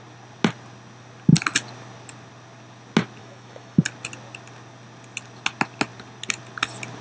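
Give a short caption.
Computer keyboard keystrokes: a few separate key presses.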